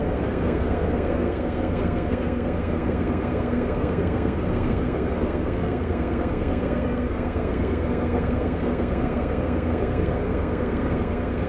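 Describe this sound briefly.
Hyundai Robex 290LC excavator's diesel engine running steadily and loud under working load as the machine digs and swings its boom, with a few faint clicks.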